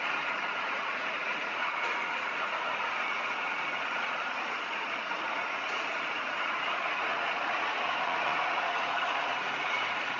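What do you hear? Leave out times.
Märklin HO model trains running on the layout: a steady whirring of the locomotive motors and the rolling of wheels over the metal track.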